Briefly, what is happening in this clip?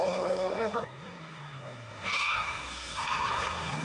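Historic rally cars taking a tight junction one after another, engines revving hard and falling away with each gear change and lift as the cars brake, slide round and accelerate off. Tyres scrabble and skid on the dusty tarmac.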